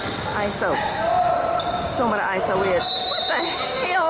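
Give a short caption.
A basketball being dribbled on a hardwood gym floor during play, with indistinct shouts from players and spectators, echoing in a large gym.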